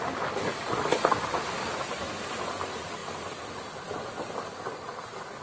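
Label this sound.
vehicle splashing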